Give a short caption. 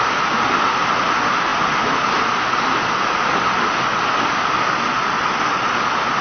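A steady, even hiss with no separate knocks or scrapes in it.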